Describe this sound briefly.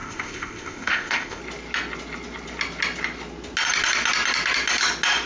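Metal spoon stirring a sauce in a small glass bowl, clinking against the glass: a few scattered taps.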